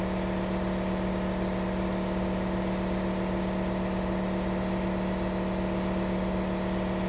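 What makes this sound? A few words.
machine hum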